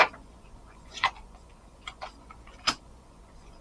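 Tarot cards being handled and shuffled on a table: a few short, sharp card snaps and taps spaced about a second apart, the loudest just at the start.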